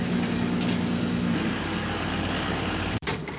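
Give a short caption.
Hydraulic excavator's diesel engine running steadily with a low, even hum.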